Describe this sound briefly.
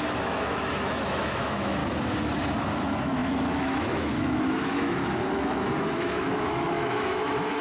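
A pack of dirt-track race trucks' engines running hard, their pitch rising and falling over and over as the trucks accelerate, lift for the turns and pass by.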